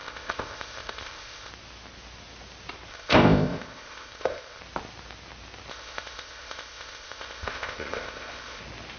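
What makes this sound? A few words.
thud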